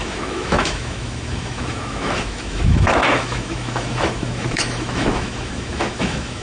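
A closet door being opened: a loud scraping rush about three seconds in, then a sharp click a couple of seconds later, with a few softer knocks and a steady low hum underneath.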